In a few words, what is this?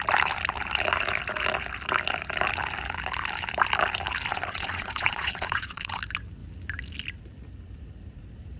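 coffee pouring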